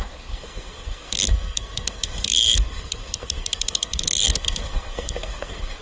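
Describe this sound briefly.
Fly reel's click-and-pawl ratchet clicking in repeated bursts as fly line is pulled off or wound in, over a low rumble on the microphone.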